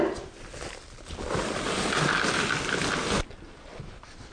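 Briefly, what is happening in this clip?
Runny wet concrete slopping and sliding out of a plastic pail as it is poured.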